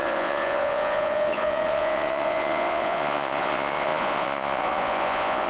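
Subaru Impreza WRC's turbocharged flat-four engine heard from inside the cabin, running hard under power with its pitch climbing slowly and steadily as the car accelerates.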